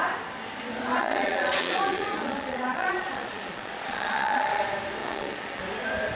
Madrid, Spain - Madrid courtyard arguments
Cheap hotel in Madrid, arguments between woman and husband, singing...
sony MS microphone. Dat recorder